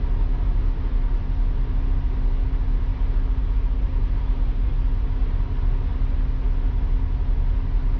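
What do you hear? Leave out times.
Upper-deck interior of a KMB double-decker bus under way: a steady engine and road rumble with a constant hum, unchanging throughout.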